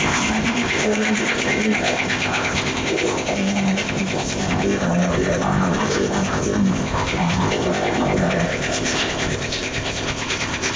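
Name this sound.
crayon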